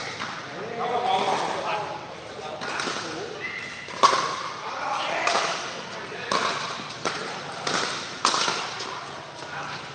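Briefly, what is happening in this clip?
Pickleball paddles hitting a hard plastic ball in a rally, with the ball bouncing on the court.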